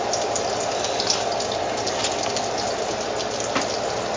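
Fish patties pan-frying in oil: a steady sizzle with scattered small crackles.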